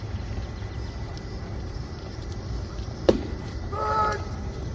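A pitched baseball smacks into the catcher's mitt with one sharp pop, and under a second later the home-plate umpire shouts a short, drawn-out strike call over a steady low background of open-air noise.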